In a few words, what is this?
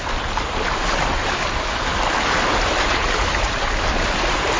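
lake water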